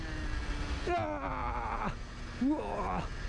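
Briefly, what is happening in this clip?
Small two-stroke sport motorcycle accelerating hard, its engine pitch climbing and dropping at each of three quick upshifts.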